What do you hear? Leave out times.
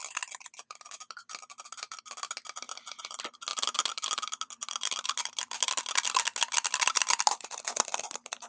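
Fingernails tapping and scratching on lipstick tubes: fast, dense runs of small clicks and scrapes, broken by a few short pauses.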